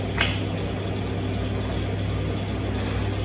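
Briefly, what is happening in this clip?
Black canvas high-top sneaker soles shifting and pressing on crushed orange pulp on a tile floor, giving a few short wet squelches and scuffs.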